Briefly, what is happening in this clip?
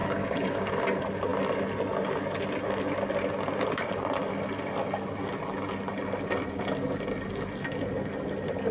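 H0e model C50 narrow-gauge diesel locomotive running on the layout.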